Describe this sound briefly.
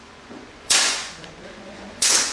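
Electric igniters on the receivers of a 20-channel wireless fireworks firing system going off one after another in sequential mode.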